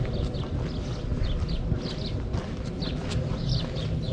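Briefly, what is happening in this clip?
Footsteps walking at a steady pace on a dirt path, over a low rumble, with faint bird chirps now and then.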